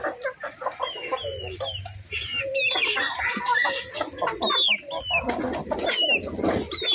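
A flock of Asil chickens clucking and calling close by, with many short high calls that fall in pitch and scattered sharp ticks.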